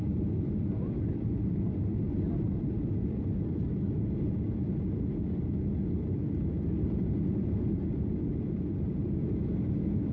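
Steady cabin noise of a Boeing 737-800 in flight: a low, even rumble of its CFM56-7B engines and air rushing past the fuselage.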